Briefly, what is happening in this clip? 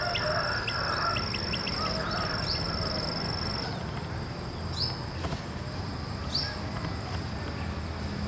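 Orchard ambience: a steady high-pitched insect drone.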